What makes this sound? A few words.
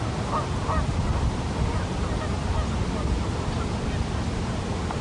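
animal calls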